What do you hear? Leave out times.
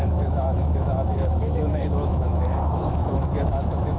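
Steady low rumble of a moving bus's engine and road noise heard inside the passenger cabin, with voices talking over it throughout.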